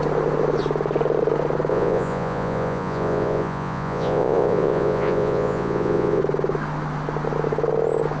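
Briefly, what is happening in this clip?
A chorus of frogs croaking, many overlapping calls swelling and fading continuously, over a steady low hum.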